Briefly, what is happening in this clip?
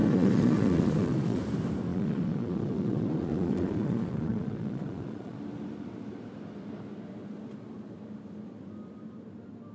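Automatic tunnel car wash machinery heard from inside the car's cabin.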